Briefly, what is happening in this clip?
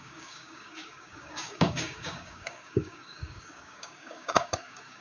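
Scattered light metal clicks and knocks as a finned motorcycle cylinder block is handled and slid down over a piston fitted with its rings.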